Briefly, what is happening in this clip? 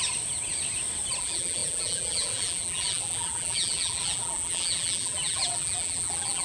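A chorus of birds chirping and calling over a steady, high-pitched insect buzz.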